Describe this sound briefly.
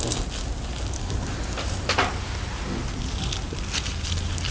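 Knife cutting down through a stack of pan-fried potato-zucchini pancakes, the browned crust giving light, scattered crackles.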